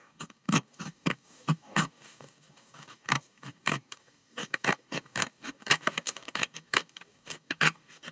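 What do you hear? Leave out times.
Hand-held jigsaw blade sawing through the hard, hollow shell of a dried gourd, cutting a martin entrance hole.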